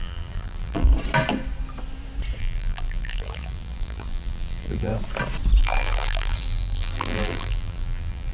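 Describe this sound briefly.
Steady, high-pitched drone of an insect chorus.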